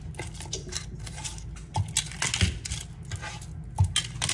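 Garlic cloves being smashed under the flat of a chef's knife on a plastic cutting board: a few sharp knocks and thuds, the loudest about two and a half seconds in and another cluster near the end, with small clicks of the blade and cloves between.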